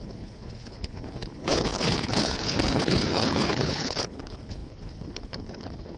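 Wind buffeting the microphone of a camera on a moving motorcycle, a steady rush of noise that swells much louder for about two and a half seconds in the middle before settling back.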